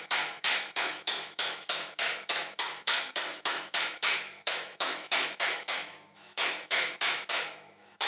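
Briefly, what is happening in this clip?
Hammer chipping slag off fresh arc welds on a steel door hinge.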